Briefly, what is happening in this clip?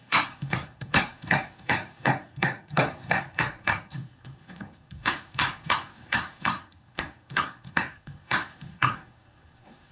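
Kitchen knife cutting a crumbly Lush bubble bar on a wooden cutting board.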